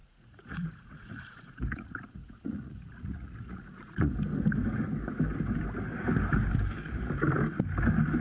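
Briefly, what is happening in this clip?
Kayak paddling: a double-bladed paddle dipping and splashing in uneven strokes, water dripping off the blades.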